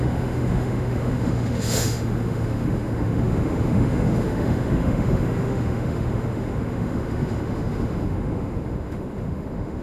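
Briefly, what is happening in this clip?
Motorcycle engine running steadily at low road speed, its pitch shifting a few times, under a continuous hiss of tyres and wind.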